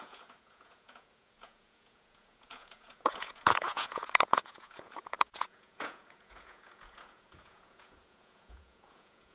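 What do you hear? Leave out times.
Toy Nerf dart blaster being handled: short bursts of plastic clicking and clattering with a few single sharp clicks in between.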